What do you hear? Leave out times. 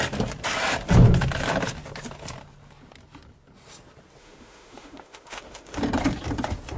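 Suzuki Samurai's 1.3-litre carburettor four-cylinder being started cold at −20 °C. After scattered clicks, knocks and scrapes of the door and someone getting in.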